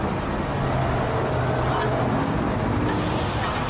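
A steady low mechanical hum, like an engine running in the background, with a faint light tick about halfway through as a game hen is set into a wire rack on the grill.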